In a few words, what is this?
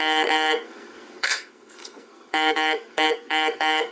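metal detector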